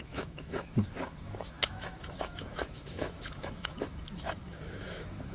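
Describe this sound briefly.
Close-up eating sounds.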